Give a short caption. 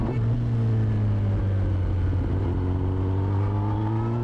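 Kawasaki Ninja ZX-10R's inline-four engine through an Akrapovic full-system exhaust, ridden along with the engine note rising and falling with the throttle.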